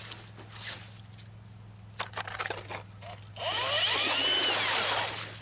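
Cordless drill driving an ice auger, biting into the lake ice for about a second and a half starting about three and a half seconds in, with grinding ice chips and a motor whine that rises and falls in pitch under load. A few light knocks come just before.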